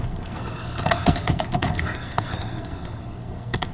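Typing on a computer keyboard: a quick run of separate key clicks about a second in, a few scattered keystrokes after it, and a couple more just before the end.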